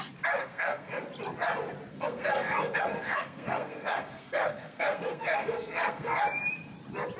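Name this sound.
dog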